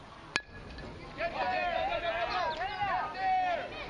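A baseball bat hits a pitched ball with one sharp crack about half a second in. Spectators then shout and cheer, loudly and in overlapping voices, for about two and a half seconds.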